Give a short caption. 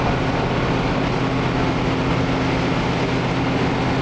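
Cross-Channel ferry's engines running with a steady low hum, under a loud, even rushing noise of wind and water at sea.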